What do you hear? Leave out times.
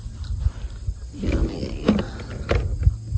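Low, steady wind rumble on the microphone outdoors, with a few light clicks of handling.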